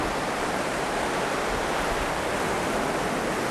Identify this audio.
Soundscapes > Nature
Denmark - Ishøj Strand - Waves
My very first field recording. Taken in December 2025 at Ishøj Strand in Denmark.
denmark, sea, tascam